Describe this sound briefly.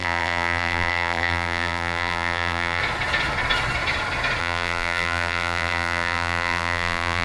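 Model train running round its track, heard from an open wagon in the train: the steady running noise of the wheels on the rails and the locomotive's electric motor.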